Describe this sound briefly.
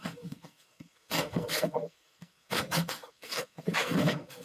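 Small knife cutting a notch into a green bamboo pole: irregular rasping, scraping strokes in short clusters as the blade shaves and chips the wood.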